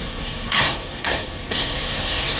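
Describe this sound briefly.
Chicken sizzling in a hammered carbon-steel wok while a metal spatula stirs it, with the steady hiss of frying broken by about five sharp clinks of the spatula against the pan.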